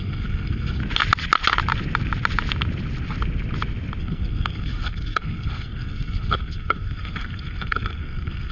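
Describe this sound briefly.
Mountain bike descending a rough gravel dirt track at speed: a steady low noise of wind and tyres on the ground.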